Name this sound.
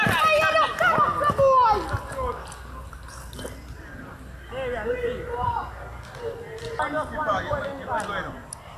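voices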